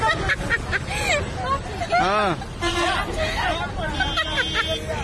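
Several people's voices talking over one another, with background chatter.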